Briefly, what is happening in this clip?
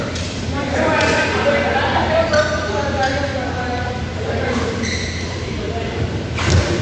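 Badminton rally in a large hall.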